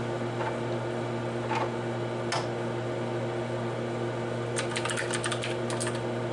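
Keystrokes on a computer terminal keyboard typing a disk command: a couple of single key presses, then a quick run of keys about four and a half seconds in and two more near the end, over a steady low hum.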